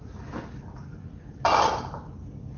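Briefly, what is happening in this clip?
A chef's knife knocking against a stainless steel mixing bowl and a cutting board while diced bell pepper is scraped into the bowl: about five separate knocks.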